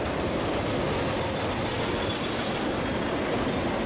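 Intermodal freight train's cars, loaded with highway trailers, rolling past close by: a loud, steady noise of steel wheels on rail.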